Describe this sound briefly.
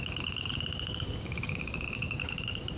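Frogs calling in a faint chorus.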